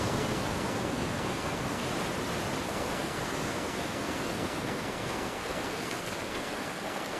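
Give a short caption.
Ocean surf washing onto the shore: a steady rushing noise that swells and eases slowly.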